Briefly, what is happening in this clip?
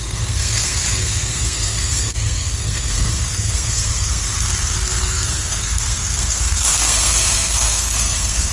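Sliced vegetables sizzling on an electric indoor grill, a steady hiss.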